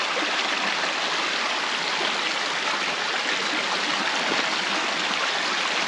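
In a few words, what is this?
stream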